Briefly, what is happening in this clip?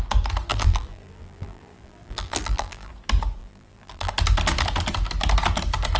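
Typing on a computer keyboard.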